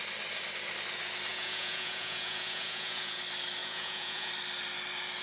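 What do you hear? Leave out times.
A tractor engine runs steadily under the continuous hissing of a Collard pneumatic leaf remover firing rapid pulses of air into the vine canopy.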